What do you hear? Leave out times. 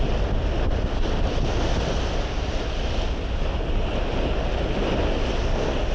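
Sea water rushing and splashing steadily as a moving ship's bow cuts through it, with wind buffeting the microphone.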